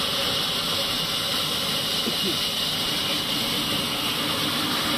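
Sawmill bandsaw running with a steady, even hiss as its blade saws a river red gum plank.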